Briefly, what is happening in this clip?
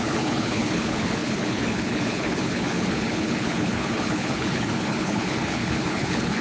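Ship's emergency diesel generator engine running steadily under its post-start test run: an even mechanical drone with no change in speed.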